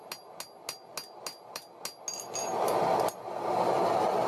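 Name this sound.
hammer and anvil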